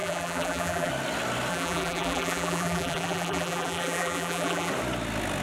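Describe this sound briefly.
Suzuki Samurai off-roader's engine running.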